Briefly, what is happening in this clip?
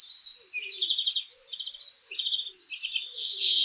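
Several songbirds singing at once, a continuous tangle of high, quickly changing chirps and phrases.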